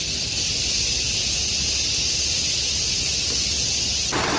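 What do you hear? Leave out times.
Steady hissing outdoor ambience with no single clear source.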